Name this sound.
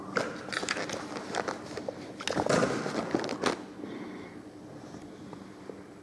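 rustling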